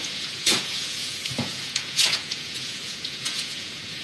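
A few faint knocks of objects being handled, the two clearest about a second and a half apart, over quiet room tone.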